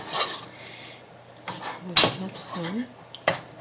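Wooden spoon stirring a thick, sticky dough in a Cuisinart saucepan, scraping around the pan with a few sharp knocks against its side, the loudest about two seconds in.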